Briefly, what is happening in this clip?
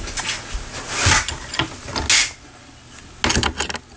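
A tool prying and working at a window shade's mounting clips: a run of irregular clicks, knocks and scrapes.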